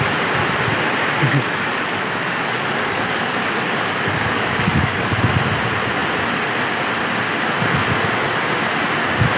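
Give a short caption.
Waterfall crashing into a pool: a steady, loud rush of falling water.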